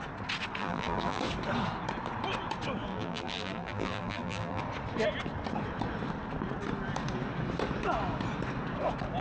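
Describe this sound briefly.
Tennis balls struck by rackets in doubles play.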